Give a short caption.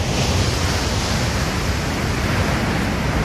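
Steady rush of sea surf breaking on the shore below, mixed with wind buffeting the microphone.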